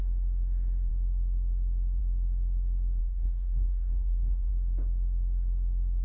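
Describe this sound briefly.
Steady low electrical hum with a stack of evenly spaced overtones.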